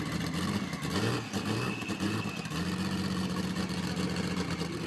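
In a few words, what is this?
race car engine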